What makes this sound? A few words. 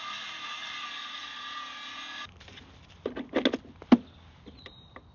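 power tool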